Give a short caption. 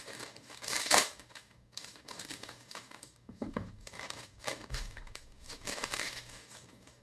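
Foil wrapper of a Panini football trading card pack crinkling and tearing as it is opened by hand, in sharp crackly bursts.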